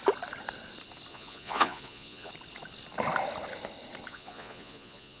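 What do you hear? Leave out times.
Water splashing and sloshing a handful of times, typical of a small crucian carp being played and lifted out of the water.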